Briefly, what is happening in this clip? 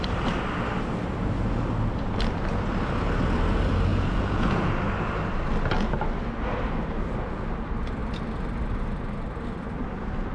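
Street and traffic noise heard while riding a bicycle through narrow city streets: a steady low rumble with occasional sharp clicks.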